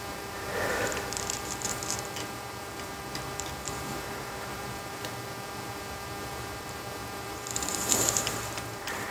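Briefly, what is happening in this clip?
Scattered clicks, taps and short scrapes of small screws and tools being handled on a workbench, over a steady electrical hum.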